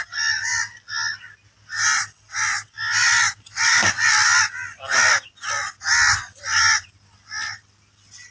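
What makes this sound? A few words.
crow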